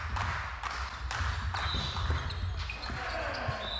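A ball bouncing on a hardwood sports-hall floor in a steady rhythm, about two bounces a second, each knock ringing on in the large hall. There are short high squeaks, like sports shoes on the wooden floor, about halfway through and near the end.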